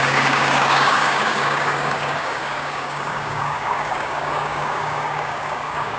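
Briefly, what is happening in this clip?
Model train running along the layout's track.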